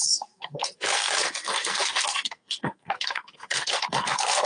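Rustling and crinkling of items and packaging being handled: two stretches of rapid crackling with a short pause around the middle.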